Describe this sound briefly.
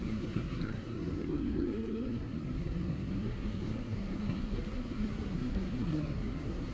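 Motorcycle engine running at road speed under heavy wind rush on the microphone.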